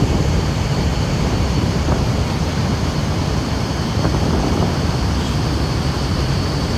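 Wind buffeting the phone's microphone on a cruise ship's open deck: a loud, steady low rumble.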